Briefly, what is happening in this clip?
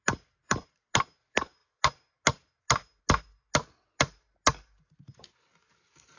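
A hammer driving a nail into wood.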